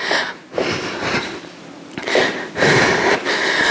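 A woman breathing hard while exercising: several audible breaths in and out, with a short quieter lull near the middle.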